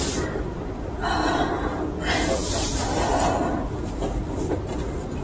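A person breathing faintly but heavily, with two long breaths between about one and three and a half seconds in.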